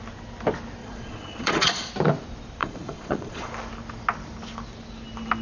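Handling noises as a rubber hose and fitting are pushed onto a plastic intake port in an engine bay: scattered clicks and knocks, the loudest about one and a half seconds in.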